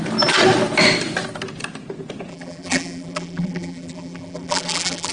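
Sharp clicks and knocks of handling at a wooden lottery box, loudest about a second in, then scattered light ticks and a short rustle of paper about five seconds in as a paper slip is drawn out.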